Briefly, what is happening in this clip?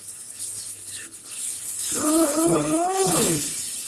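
Rice-flour batter sizzling on a hot tawa while a steel spatula scrapes and pushes the crumbled dosa around.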